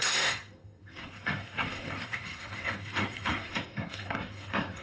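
Metal spoon stirring a thick batter in a plastic bowl, mixing in baking powder: soft, irregular scrapes and clicks, about two or three a second. A short hiss at the very start is the loudest sound.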